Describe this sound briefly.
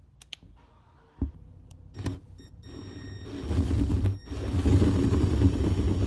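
Power drill with a 15/32-inch bit boring through the plastic deck of a Sea-Doo Spark.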